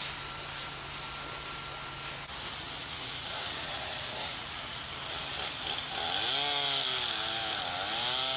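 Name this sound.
chainsaw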